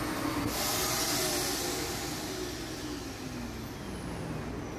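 RV central vacuum system switched on at its floor-level sweep inlet: a click, then a rush of suction air with a motor whine that slowly falls in pitch and fades.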